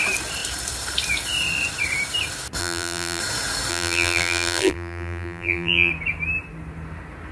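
Chicken bread rolls deep-frying in hot oil with a faint steady sizzle, under repeated short chirps of small birds. About four and a half seconds in there is a single sharp click, and the sizzle cuts off while the chirping goes on.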